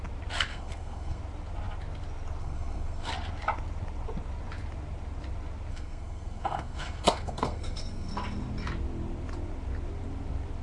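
Scattered sharp plastic clicks and rattles of Beyblade parts being handled and snapped together, the sharpest about seven seconds in, over a steady low hum.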